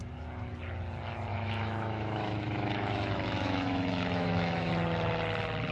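Cosmic Wind 'Ballerina' Formula One racing monoplane's piston engine and propeller droning as it flies past. It grows steadily louder, then its pitch slides down from about halfway through as it passes.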